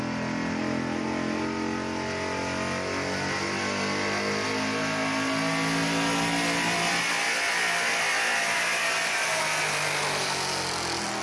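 Pickup truck engine held at high revs under heavy load as it drags a weight-transfer pulling sled along the dirt track, with a rushing haze of tyre and track noise that is loudest about two-thirds of the way through.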